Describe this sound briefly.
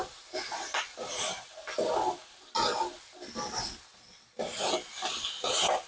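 Two red spatulas tossing and stirring sliced bell peppers and onions in a wok: fairly quiet, irregular scrapes and soft knocks of the spatulas against the pan, stroke after stroke with short pauses.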